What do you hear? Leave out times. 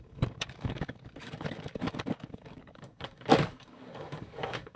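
Rustling, scraping and light knocks of a thin two-strand wire being pulled down through a wall and handled, irregular throughout.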